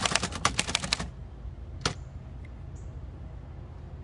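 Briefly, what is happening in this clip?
Rapid typing on a 1925 Remington Model 2 portable typewriter: fast runs of sharp typebar strikes on the platen, broken by a few short pauses.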